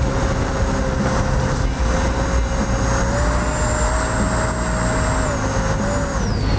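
Electric ducted fan of an E-flite 80mm RC F-16 jet whining in flight, over heavy wind rush on a wing-mounted camera. The whine steps up and down in pitch with the throttle and falls away near the end.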